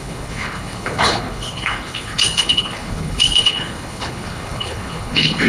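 Billiard balls clicking against each other on a keglebillard table: a soft knock, then two quick clusters of sharp clicks that ring briefly, and a few lighter clicks near the end.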